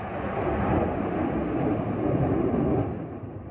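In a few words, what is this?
airplane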